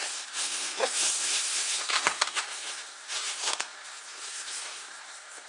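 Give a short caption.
Rustling and crinkling of a 3F UL GEAR Lanshan 1 ultralight tent and its stuff sack being handled and unpacked.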